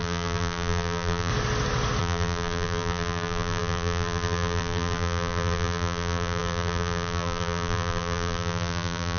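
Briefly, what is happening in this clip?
Steyr 964 Turbo tractor's diesel engine running steadily, heard from inside the cab while the tractor pulls a rotary hay rake through cut grass.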